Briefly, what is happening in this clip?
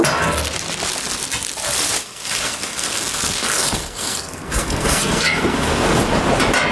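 Packing material rustling and scraping as it is pulled out of a cardboard box and dropped into a trash can, with a few light knocks.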